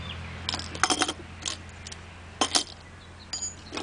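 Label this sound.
vehicle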